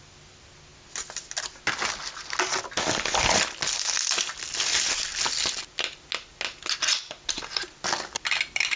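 Plastic bubble-wrap packaging crinkling as it is handled, starting about a second in. A dense stretch of rustling gives way to separate sharp crackles.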